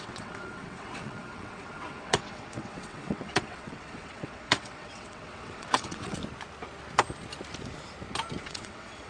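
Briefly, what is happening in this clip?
A sledgehammer striking rock by hand, breaking it up.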